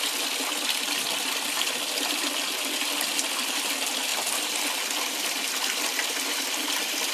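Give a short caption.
Water running over a canal lock's bywash weir and along its brick-lined outfall channel.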